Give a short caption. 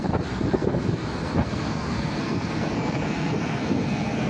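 Diesel engine of a JCB tracked excavator running close by as it works its bucket through piles of rubbish, with wind on the microphone.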